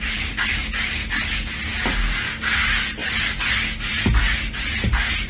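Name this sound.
roller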